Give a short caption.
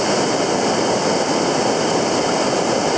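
Rushing river water: a loud, steady rush that does not change.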